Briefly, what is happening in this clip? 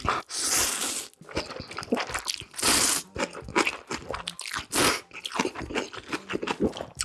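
Eating sounds of instant ramen noodles with napa cabbage kimchi.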